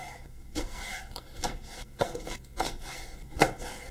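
Kitchen knife slicing a cleaned squid on a wooden cutting board, the blade knocking on the board in quick uneven strokes, about three a second, starting a little under a second in.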